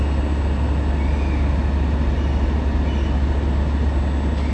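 Pågatåg electric multiple unit (Alstom Coradia Nordic X61) standing at the platform, its onboard equipment giving a steady low hum.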